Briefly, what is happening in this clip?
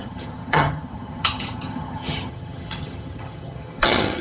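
Ping-pong ball bouncing on a hard surface: about six sharp clicks with short ringing, irregularly spaced.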